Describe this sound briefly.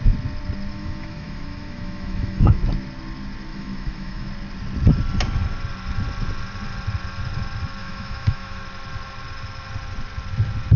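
Panasonic NV-HD635 VHS video recorder's tape mechanism running in rewind with a steady whir and hum, with scattered knocks and clicks.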